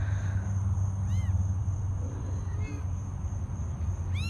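Cat meowing: two short, high-pitched mews, one about one and a half seconds in and one near the end, each rising then falling in pitch.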